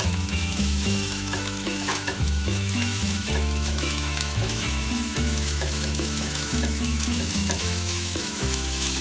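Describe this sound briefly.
Egg fried rice being stir-fried in a nonstick wok: a steady sizzle, with the spatula scraping and knocking against the pan now and then as it turns and breaks up the rice.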